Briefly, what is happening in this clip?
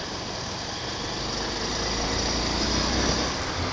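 A Honda CB Twister 250F's single-cylinder engine running under way, with wind rushing over the microphone.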